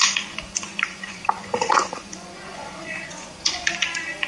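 Scattered light clicks and taps of plastic equipment and test leads being handled on a workbench, with a few sharper taps in the first two seconds.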